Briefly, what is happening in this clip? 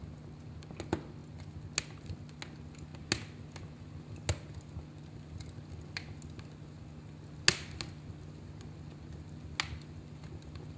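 Burning logs crackling in a fireplace.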